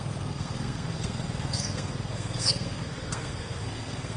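Two short high-pitched animal calls about a second apart, the second louder, over a steady low hum.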